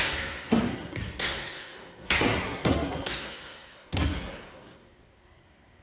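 Japanese sword cutting rolled straw mat targets in quick succession: about eight sharp hits over some four seconds, cuts and falling pieces landing on a wooden floor, echoing in a large hall.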